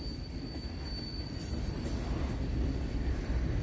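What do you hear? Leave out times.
Freight cars of a long mixed freight train rolling past on jointed steel rails.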